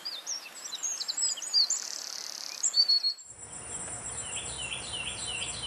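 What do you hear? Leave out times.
Tropical forest ambience: many birds calling, with quick chirps and rapid trills, over a steady hiss.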